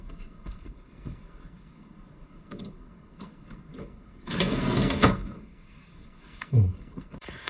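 Handling noises from work under a car's dashboard: faint scattered knocks and clicks, with one louder burst of noise lasting just under a second about halfway through and a short thump near the end.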